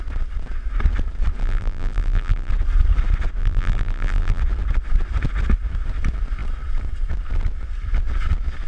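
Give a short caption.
Wind buffeting a GoPro's microphone as a mountain bike rides a rough, rutted ATV trail, a steady heavy rumble with frequent knocks and rattles from the bike jolting over bumps.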